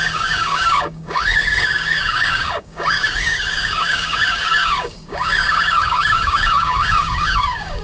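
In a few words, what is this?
engine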